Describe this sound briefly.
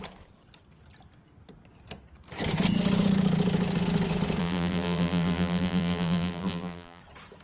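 Clinton 3.5 hp two-stroke outboard motor being pull-started with its recoil starter: two pulls that don't catch.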